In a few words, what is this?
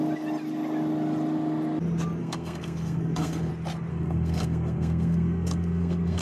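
sand mould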